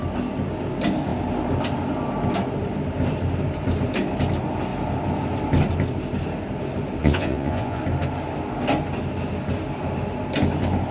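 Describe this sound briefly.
Gateway Arch tram capsule descending its track, heard from inside the capsule.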